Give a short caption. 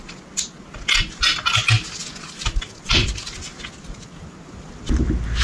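Metal turbocharger parts handled with gloved hands: scattered faint clicks, taps and rustles as the wastegate actuator is fitted and its bolts are run in with a hand tool.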